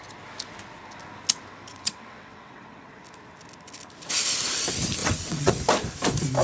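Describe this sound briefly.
A few sharp clicks of a lighter being struck.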